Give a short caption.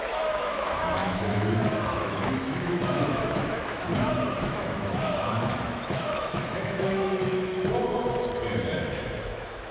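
Basketball dribbled on a hardwood court during live play, with voices calling out over the arena.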